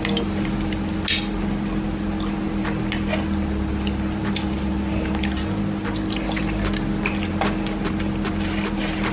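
Eating sounds: chewing and a fork picking through baked sea trout in an aluminium foil pouch, with scattered small clicks and one sharp click about a second in, over a steady low hum.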